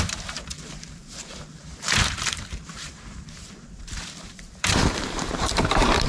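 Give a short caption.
Footsteps crunching in snow.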